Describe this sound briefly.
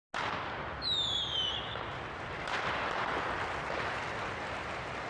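A soundtrack starts abruptly: a steady hiss with a few sharp cracks or bangs.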